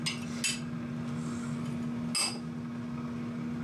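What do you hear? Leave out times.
A metal spoon clinking and scraping against a bowl as tuna is scraped out into a baking pan.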